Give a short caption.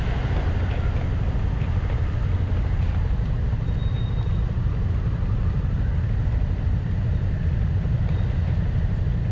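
BMW C 400 X scooter's single-cylinder engine running at speed under heavy wind rush on a windscreen-mounted camera, a steady deep rumble throughout.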